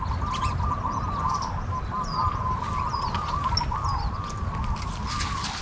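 A bird calling in a rapid, unbroken run of looping, warbling notes, with fainter high chirps from other small birds above it. A couple of sharp knocks come near the end.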